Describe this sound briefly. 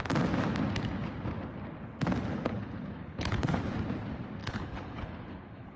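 Aerial fireworks display: a dense run of crackling and popping.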